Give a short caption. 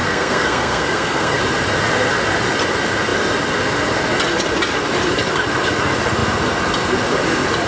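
Gas wok burners at a street food stall running flat out with a steady rushing noise.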